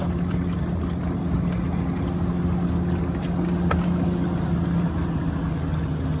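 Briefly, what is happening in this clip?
Outboard motor of a small aluminium jon boat running at low throttle, a steady hum, as the boat is power-loaded up onto its trailer.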